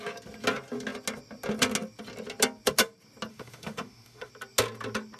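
Irregular clattering, clicks and knocks from a container and its lid being handled, with several sharper knocks scattered through.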